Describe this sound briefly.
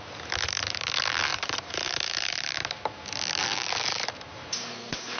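Wooden spatulas scraping over wet resin on a fibreglass mould in several rasping strokes.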